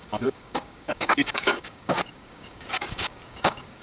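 Scattered clinks and knocks of metal tools being handled, then one sharp, loud metal strike near the end: a hammer hitting a center punch set on a round steel plate to mark a spot for drilling.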